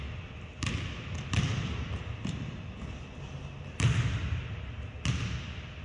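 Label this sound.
basketball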